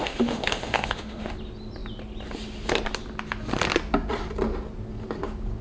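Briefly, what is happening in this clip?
Crinkling and rustling of a soft plastic packet of cleansing cloths, with small clicks and knocks as it and a hand-sanitizer bottle are handled in a wooden drawer.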